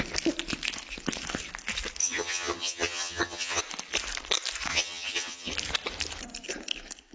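Kittens chewing and tearing at raw chicken: dense, irregular crunching, biting and tearing, thinning out a little near the end.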